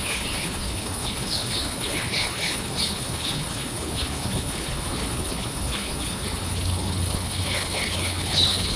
Hot weather, Cicadas sound, Bird calls, Dogs barking
Zoom H2n MS+XY
Puli Township, Nantou County, Taiwan